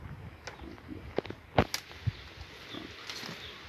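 Stiff japicanga stems clicking and cracking as they are bent and woven into a basket: a few sharp cracks, the loudest just under two seconds in, over a faint low background.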